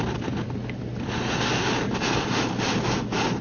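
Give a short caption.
A sheet of printer paper rustling and sliding softly as it is held and moved by hand, in several short stretches with a small click among them. A faint steady low hum runs underneath.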